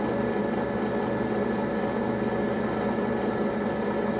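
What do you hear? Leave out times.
Turret milling machine running with a boring head in the spindle, boring out a hole in a valve-gear part: a steady motor-and-spindle whine with cutting noise.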